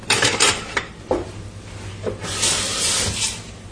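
Light clicks and knocks of kitchen utensils and dishes being handled on a countertop, a few in quick succession at the start, then a soft hiss for about a second past the middle.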